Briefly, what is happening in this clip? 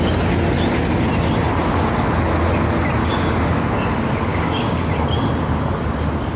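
Outdoor street ambience: a steady rumble of road traffic, with small birds chirping now and then.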